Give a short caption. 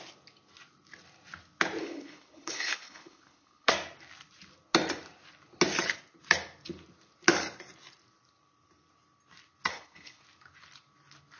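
A metal spoon clinks and scrapes against a glass mixing bowl as it stirs a thick, creamy macaroni, cabbage and apple salad.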